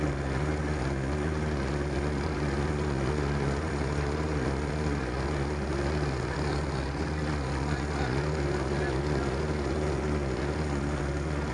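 Piper J-3 Cub's engine and propeller droning steadily in flight, heard from inside the small cabin; the pitch and level stay even throughout.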